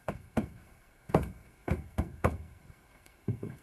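About ten irregular knocks on the heat-shrunk Dacron polyester skin of a skin-on-frame canoe, each with a short, low, drum-like ring: the fabric has been shrunk tight as a drum.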